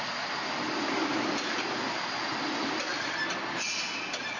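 Steady workshop machinery noise, an even hiss with a low hum and a few faint clicks.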